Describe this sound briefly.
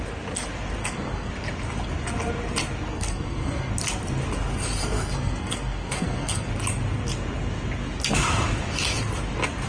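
A person chewing and smacking on pork trotters and rice eaten by hand, with many short wet clicks and squelches.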